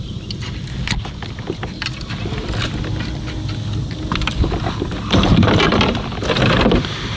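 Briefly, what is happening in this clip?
Fishing tackle being handled in a kayak: metal lures jangling and knocking, with a few sharp clicks.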